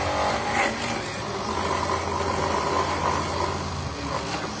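Electric coconut grater's motor running with a steady hum while a piece of coconut meat is pressed against its spinning toothed grating drum. A sharp click comes a little under a second in.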